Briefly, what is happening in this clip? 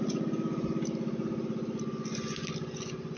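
A small engine running steadily nearby with an even, fast pulsing beat.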